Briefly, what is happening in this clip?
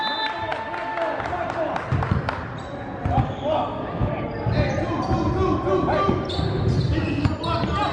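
Basketball game in a gym: the ball bouncing on the hardwood court amid players and spectators calling out, all echoing in a large hall.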